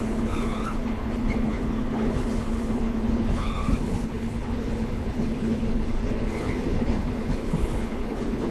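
HST (InterCity 125) train running along the line: a steady low drone over continuous track rumble, with a couple of faint short wheel squeals about half a second in and about three and a half seconds in.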